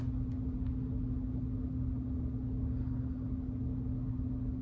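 Steady low hum of room noise with one constant tone and no separate events.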